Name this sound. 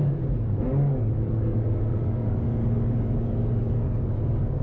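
car engine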